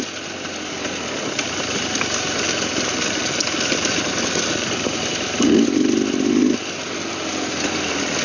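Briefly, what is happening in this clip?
Dirt bike engine running as the bike rides along a narrow trail.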